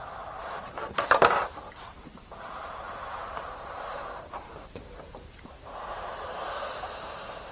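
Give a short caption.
Pencil scratching along the edge of a thin vacuum-formed plastic sheet, in three long strokes, marking the line to be cut.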